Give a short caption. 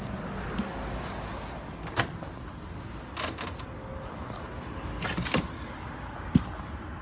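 Mini tumble dryer running with a steady low hum.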